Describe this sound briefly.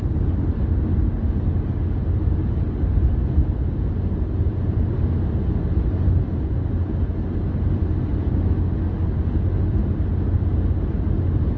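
Steady low rumble of a car driving along at an even pace: engine and tyre noise on the road surface.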